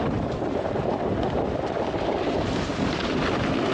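Snowboard sliding over hard-packed snow, a steady scraping rush mixed with wind buffeting the camera's microphone.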